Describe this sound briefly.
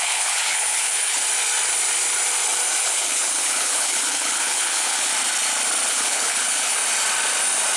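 Eurocopter EC135 T2 twin-turbine helicopter at take-off power, lifting off and climbing away.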